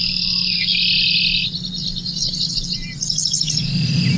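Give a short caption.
Field recording of grassland songbirds singing and chirping in a prairie strip, several birds at once.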